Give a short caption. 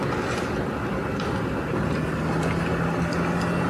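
Steady road and engine noise heard from inside a car driving slowly, with a faint constant hum and a few light clicks.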